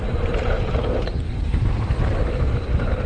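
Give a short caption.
Mountain bike running fast downhill on a dirt trail: wind rumbling over the handlebar camera's microphone and tyres rolling on dirt, with several sharp knocks as the bike hits bumps.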